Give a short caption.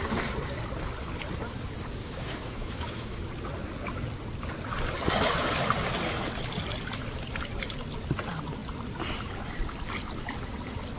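Insects droning steadily at a high pitch.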